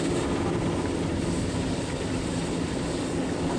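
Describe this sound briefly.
BR Class 08 diesel shunter's engine running as the locomotive moves slowly past hauling a wagon.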